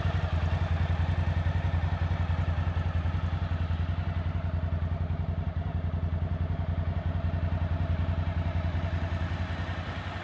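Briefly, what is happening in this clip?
2007 Suzuki V-Strom DL1000's 996 cc 90-degree V-twin idling steadily while it warms up after a cold start.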